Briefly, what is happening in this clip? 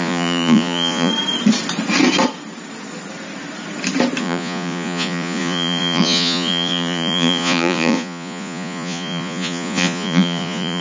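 A hand tool punching holes through the bottom of an upturned used can.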